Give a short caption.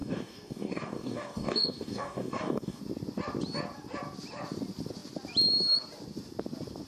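Shepherd's whistle commands to a working sheepdog.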